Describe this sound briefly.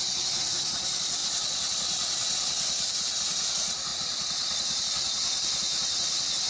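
Band saw ripping a block of soft wood into planks: a loud, steady, high-pitched hissing whine of the blade in the cut.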